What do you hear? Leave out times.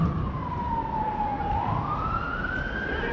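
Emergency vehicle siren: a slow wail that falls and rises again.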